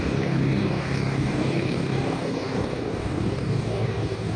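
Street traffic: a motor vehicle's engine running with a steady low hum as it passes on the street, louder about half a second in and again near the end.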